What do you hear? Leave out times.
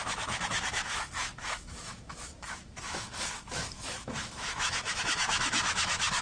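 Paintbrush scrubbing paint onto a canvas.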